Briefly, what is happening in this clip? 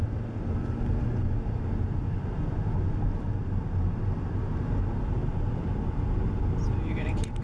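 Steady low rumble of engine and tyre noise inside a car's cabin while driving along a city street.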